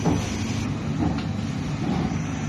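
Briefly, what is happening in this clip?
Concrete block-making machine line running: a steady mechanical rumble.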